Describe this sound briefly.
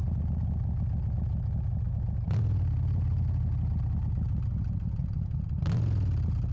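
Harley-Davidson Softail's 124 cubic inch S&S Evo V-twin engine accelerating.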